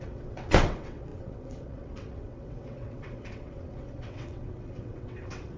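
Front-loading clothes dryer door pulled open with one sharp clack about half a second in, after a smaller click, then faint rustling of clothes being pulled out of the drum, over a low steady hum.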